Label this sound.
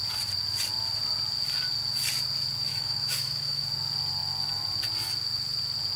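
hoe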